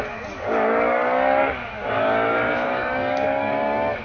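Historic rally car's engine at full throttle, its note climbing through the gears with two short breaks at upshifts. The engine note drops away a little past three and a half seconds in as the throttle closes.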